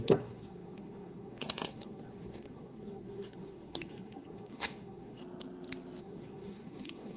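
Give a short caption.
Scotch tape being pulled, torn and pressed around two AA batteries held in the hands: irregular short clicks, crinkles and a few brief rips, over a faint steady hum.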